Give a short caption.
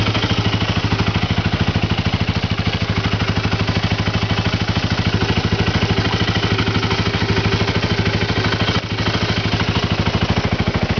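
BMW F650GS Dakar's fuel-injected Rotax single-cylinder engine idling steadily through an aftermarket Sebring exhaust.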